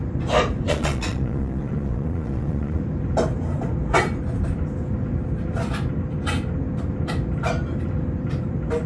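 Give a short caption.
Room tone: a steady low hum with a faint steady whine, broken by a dozen or so light clicks and taps at irregular intervals.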